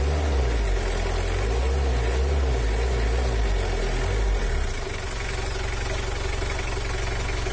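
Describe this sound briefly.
Mitsubishi L300's 4D56 four-cylinder diesel engine running while its injection pump is adjusted for more power.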